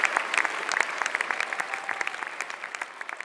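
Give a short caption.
Audience applauding.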